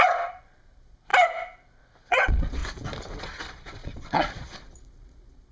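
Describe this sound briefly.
Seven-month-old Brittany puppy barking and yipping in several short bursts.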